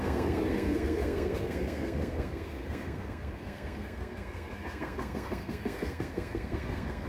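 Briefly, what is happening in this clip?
Loaded freight coal cars rolling past: a steady rumble with the clickety-clack of wheels over the rail joints.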